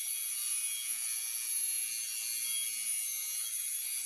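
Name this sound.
angle grinder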